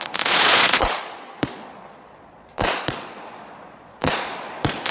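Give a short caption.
A 35-shot High Rise XL consumer fireworks cake firing.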